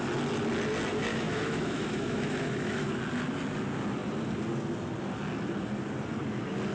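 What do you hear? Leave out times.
A pack of BriSCA F1 stock cars racing, several V8 engines running loud at once. Their pitches overlap and rise and fall as the cars lap.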